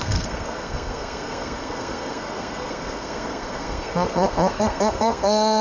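Wind and rushing river water, then near the end a person's voice makes six quick, short pitched sounds followed by one held note about a second long, without words.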